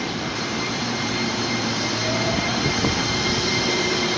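Electric commuter train rolling slowly alongside a station platform: steady running noise from the cars and wheels, with a thin whine and a brief, slightly rising tone partway through.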